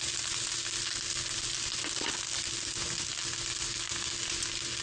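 Ground wild hog sausage sizzling and crackling in a hot cast iron skillet as flour is spooned over it, with two sharper clicks about two seconds in and a steady low hum underneath.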